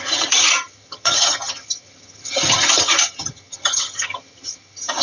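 A hand mixing raw rohu fish pieces into a thick spice-and-cornflour marinade in a steel bowl: wet squelching in irregular bursts, with a sharp tap against the bowl about half a second in.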